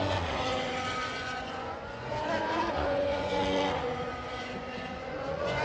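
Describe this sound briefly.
2021 Formula 1 cars, 1.6-litre turbocharged hybrid V6 engines, passing through a corner one after another, each engine's high-pitched note falling and rising in pitch as the car goes by.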